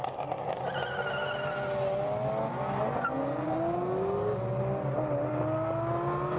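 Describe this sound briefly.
Several sports-car engines revving and accelerating away one after another, their pitch rising and falling in overlapping sweeps.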